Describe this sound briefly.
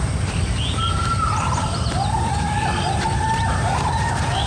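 Birds calling in the surrounding trees.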